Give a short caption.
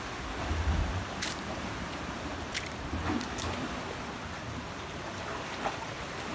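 Steady wash of gentle surf.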